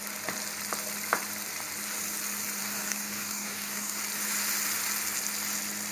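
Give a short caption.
Mashed potatoes and tomato masala sizzling in hot oil in a nonstick wok while being stirred.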